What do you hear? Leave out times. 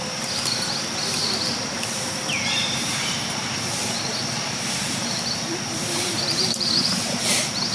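Outdoor ambience.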